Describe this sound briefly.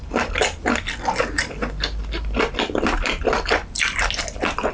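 Close-miked wet chewing of kimchi sausage stew, with many quick, irregular mouth smacks and clicks throughout.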